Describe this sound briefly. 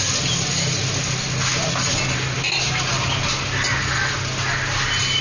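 Oil sizzling in a metal wok as fried dhoka (lentil cakes) are lifted out one by one with a metal spatula, which scrapes and clicks against the pan now and then.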